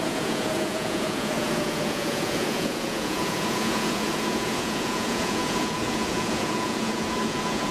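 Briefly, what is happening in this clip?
A New York City Subway R188 train pulls into a station and slows to a stop, with a steady rumble of wheels on rail. A motor whine falls slowly in pitch as the train brakes.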